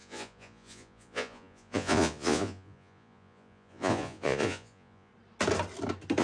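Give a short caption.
Plastic freezer drawers and plastic food-storage containers knocking and clattering as they are handled, slid and set in place, in irregular clusters of sharp knocks with short quiet gaps.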